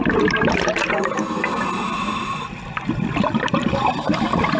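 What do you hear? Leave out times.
Scuba divers' exhaled air bubbling and rushing out of the regulator underwater, in long loud bursts.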